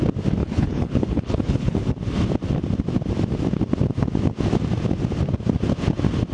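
Wind buffeting the action camera's microphone on a motorcycle at about 52 mph: a loud, uneven rushing rumble that flutters rapidly, with road and engine noise underneath.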